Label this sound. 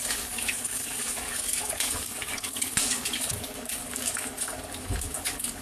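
frying eggs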